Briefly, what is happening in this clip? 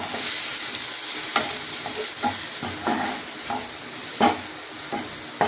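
Onion-tomato masala with freshly added spice powders sizzling in oil in a stainless steel kadai, with a wooden spatula stirring and scraping against the pan.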